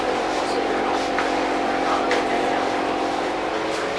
MRT Expo stn, Singapore
On the train to Changi Airpot, MRT
18 March 2011